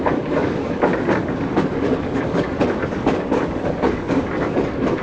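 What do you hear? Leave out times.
Wheels of the 1920 steam switcher Hocking Valley Scenic Railway no. 3 rolling over the rails, heard from the locomotive's pilot: a steady rumble with a clickety-clack of wheels over rail joints.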